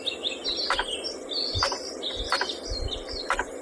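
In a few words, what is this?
pounding machine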